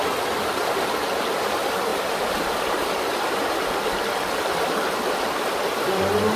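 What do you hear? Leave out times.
River rapids with a steady rush of water.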